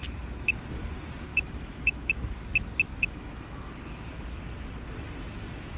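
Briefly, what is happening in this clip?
Steady low rumble of street traffic and wind.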